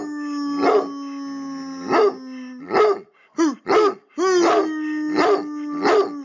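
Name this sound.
dog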